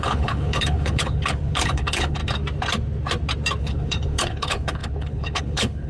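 Pry bar clicking and clinking against the alternator and its mounting bracket as the alternator is levered out of its mount: irregular sharp metal clicks, a few a second, over a steady low hum.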